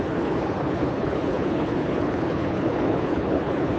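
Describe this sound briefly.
Steady, even rushing of ocean surf breaking on a sandy beach.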